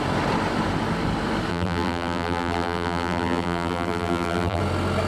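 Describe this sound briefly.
Bobcat E32 mini excavator digging: its diesel engine runs steadily under hydraulic load, its pitch shifting as the arm works. The bucket scrapes and knocks through soil and stones.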